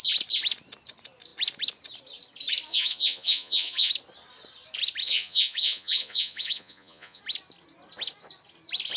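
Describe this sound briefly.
Bar-winged prinia (ciblek) calls.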